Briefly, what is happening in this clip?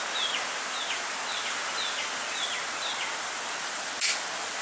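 A .22 FX Bobcat PCP air rifle fires.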